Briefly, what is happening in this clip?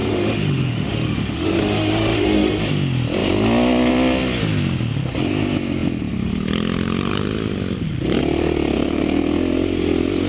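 Dirt bike engine heard from a camera mounted on the bike, revving hard and falling back again and again as the rider accelerates, shifts and rolls off through the corners of a motocross track.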